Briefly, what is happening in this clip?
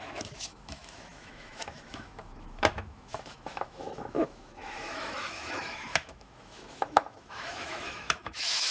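A scoring tool drawn along the grooves of a scoring board, pressing score lines into a sheet of cardstock.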